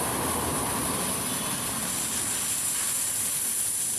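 Lit petasan teko firecracker spraying sparks from its tube with a steady hiss that grows a little louder in the second half, the burning stage before it bangs.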